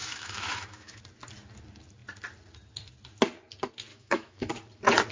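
Chana dal poured into hot tempering oil in a steel pan, giving a soft sizzle for about a second. Then a metal spoon stirs and scrapes the pan, with scattered clicks and pops and a louder burst of scraping near the end.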